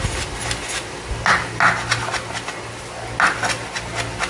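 Cleaver chopping moringa leaves on a wooden cutting board: a run of light knocks with three sharper, louder chops, two of them close together about one and a half seconds in and one more about three and a half seconds in.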